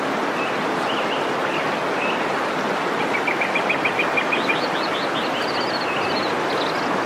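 Outdoor nature ambience: a steady rushing hiss under songbirds chirping. A quick trill of repeated notes comes about halfway through, with higher chirps after it.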